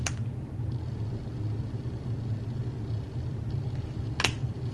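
A few sharp plastic clicks: two in quick succession at the start and one more about four and a half seconds in, as press-on nail tips are pulled off their backing card. A steady low hum runs underneath.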